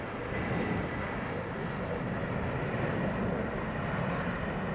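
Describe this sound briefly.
Four GE CF6-80C2 turbofans of a Boeing 747-400 freighter at takeoff thrust.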